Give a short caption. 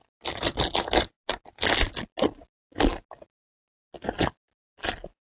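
Foil wrapper of a Panini Absolute football card pack crinkling and tearing as it is ripped open by hand, in irregular crackles.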